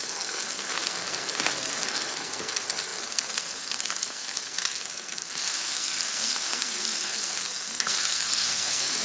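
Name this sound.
frying food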